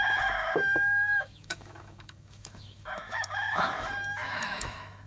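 A rooster crowing twice, each crow a held call of more than a second.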